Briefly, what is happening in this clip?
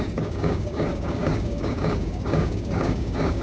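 Mercedes-Benz Actros 1844's V6 diesel engine idling, heard from inside the cab.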